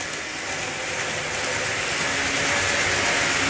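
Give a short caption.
N-gauge model electric trains running along the track, a continuous whirring hiss of motors and wheels on rail. It swells as each train passes close by.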